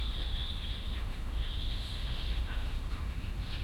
Sitting on the lake, Birdsong, White egrets, Hot weather
Sony PCM D50+ Soundman OKM II